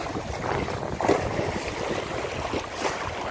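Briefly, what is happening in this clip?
Sea waves washing against the breakwater rocks, with wind buffeting the microphone.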